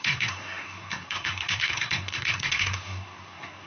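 Typing on a computer keyboard: a quick run of keystrokes lasting about three seconds, entering a file name, then a single click near the end.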